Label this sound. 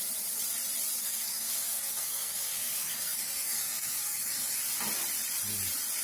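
water tap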